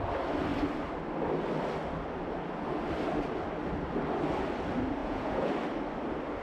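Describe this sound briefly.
Cave stream flowing: a steady rush of water that fills the space.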